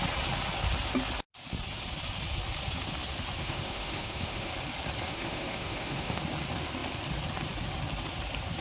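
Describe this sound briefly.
Chicken and potato curry sizzling as it fries down in a metal kadai.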